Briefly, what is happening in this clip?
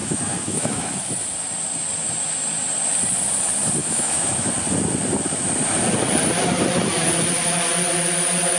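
DJI S1000 octocopter's eight electric motors and propellers running up for takeoff.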